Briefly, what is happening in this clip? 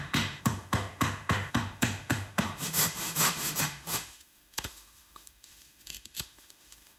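A wooden branch sawn by hand.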